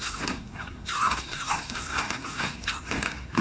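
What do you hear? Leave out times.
A block of crunchy, granular purple flavoured frozen ice being bitten and chewed, a dense run of crunches and crackles with hardly a pause.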